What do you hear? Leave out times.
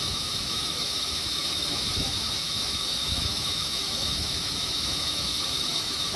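Large sawmill band saw cutting through a crooked mahogany log: a steady high hiss with a constant thin whine over it.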